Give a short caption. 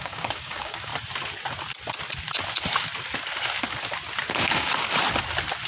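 Fallen banana leaves and stalks brushing and rustling as they are pushed aside by hand, with scattered light clicks and two sharp knocks.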